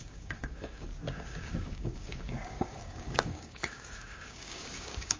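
Rubber steering-rack boot being worked off the end of a power steering rack by gloved hands: short rubbery squeaks and rubbing, with scattered small clicks and knocks, a few sharper ones near the end.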